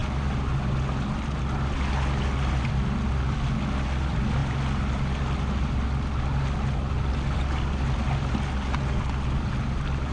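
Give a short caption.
Boat's outboard motor running steadily at trolling speed, a low drone, with wind on the microphone and water noise around the hull.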